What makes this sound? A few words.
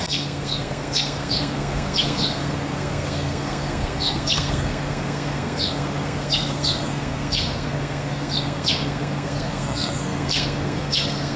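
bird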